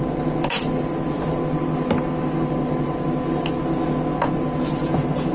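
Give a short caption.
A few sharp taps and clicks of small objects being handled on a wooden tabletop.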